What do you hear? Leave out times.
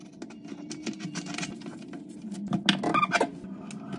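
Clicks, knocks and rubbing from hands working faucet and supply-line fittings.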